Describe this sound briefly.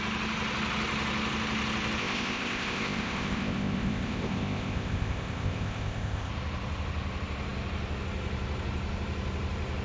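Mercedes-Benz Atego 2628 concrete mixer truck's diesel engine idling steadily.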